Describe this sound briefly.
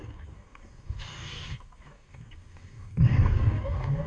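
A diver breathing through a regulator underwater: a short hissing inhale.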